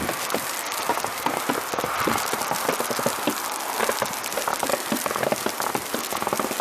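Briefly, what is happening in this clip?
Falling precipitation pattering steadily: a dense, irregular ticking over a soft hiss.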